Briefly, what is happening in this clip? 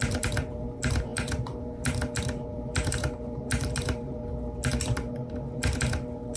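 E-Element Z-88 mechanical keyboard with blue clicky switches clacking under fast, irregular keystrokes, often several clicks in a quick cluster.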